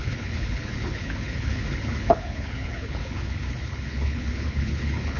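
Dishes being washed by hand: a steady hiss with a low rumble, and one sharp clink of a drinking glass a little over two seconds in.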